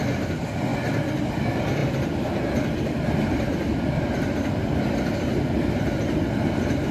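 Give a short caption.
Container wagons of a freight train rolling past at speed, wheels clattering over the rails.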